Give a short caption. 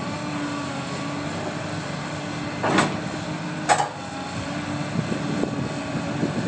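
Komatsu PC300LC-7L excavator's SAA6D114E-2 turbo diesel engine running steadily.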